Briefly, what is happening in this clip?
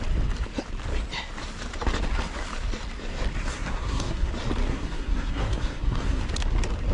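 Trek Slash full-suspension mountain bike descending a rough dirt singletrack at speed: wind buffeting the microphone under a constant clatter of tyres, chain and frame knocking over rocks and ruts.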